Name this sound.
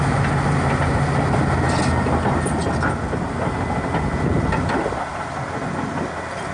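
bulldozer engine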